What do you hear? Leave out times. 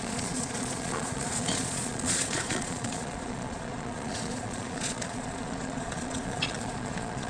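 Beef sizzling steadily on a hot cast-iron griddle plate, with a few sharp clicks scattered through.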